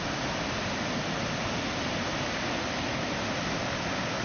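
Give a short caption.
A large waterfall on the Pigeon River, with well over 100 feet of drop, rushing as a steady, loud wash of falling water and spray.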